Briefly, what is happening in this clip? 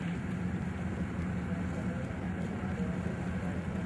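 Motorboat engine running at a steady drone under a haze of wind and water noise.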